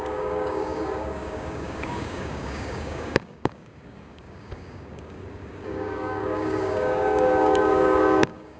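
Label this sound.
train horn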